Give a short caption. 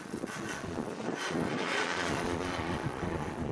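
Wind buffeting the microphone of a camera riding an open chairlift: an uneven, gusty rumble.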